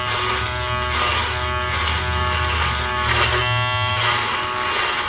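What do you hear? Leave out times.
Remington Wetech PF7580 electric foil shaver running with a steady buzz as it is moved over the stubble on the cheek and jaw, shifting a little in tone now and then as the head moves.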